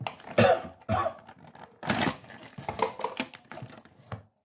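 Plastic blister packaging crackling and snapping as it is pried off a diecast car's cardboard card, in a quick run of sharp clicks that stops shortly before the end.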